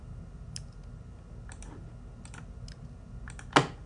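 Computer keyboard keys and mouse buttons clicking irregularly, about two a second, with one louder click near the end: shortcut keys and selection clicks while modeling in Blender.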